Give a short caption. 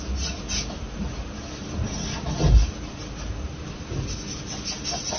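Charcoal stick scratching on drawing paper in faint, short strokes.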